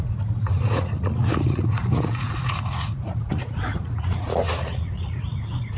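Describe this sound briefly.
Pit bulls vocalising amid scattered rustles and clicks.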